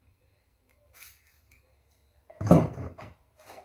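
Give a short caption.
Irregular metal knocks and clunks as a screwdriver is worked against the aluminium stator cover of a Honda 300EX engine to wedge it loose and the cover is lifted off the crankcase.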